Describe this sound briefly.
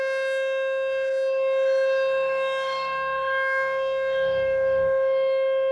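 American Signal T-128 rotating mechanical siren starting up and sounding the alert signal.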